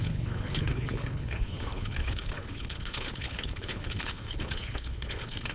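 Bicycle riding over a rough dirt-and-gravel road: a steady rolling noise from the tyres, with many quick clicks and rattles from the bike jolting over the stones.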